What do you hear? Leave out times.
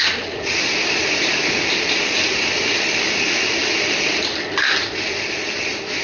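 Aerosol spray-paint can hissing in long steady bursts as a coat of black paint goes on, with a few short clicks and knocks between the bursts.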